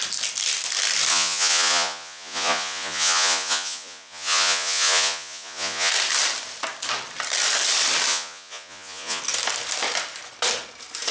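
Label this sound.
plastic film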